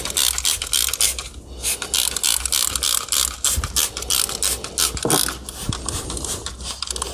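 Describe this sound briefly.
Trigger-spray aerosol can of quick-drying fabric protector worked by hand over the boot carpet.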